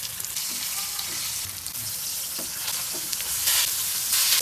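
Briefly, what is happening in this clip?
Hilsa fish steaks sizzling as they fry in hot mustard oil in a pan.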